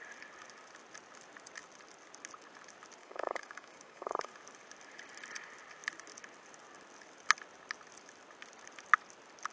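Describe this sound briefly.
Underwater ambience heard through a camera's waterproof housing: faint irregular sharp clicks and crackles over a low hiss.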